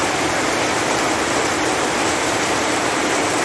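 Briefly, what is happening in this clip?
Steady heavy rain falling: an even, unbroken hiss.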